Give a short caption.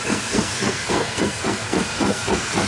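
Steam locomotive working under steam, its exhaust beating in an even, rapid chuff over loud hissing steam.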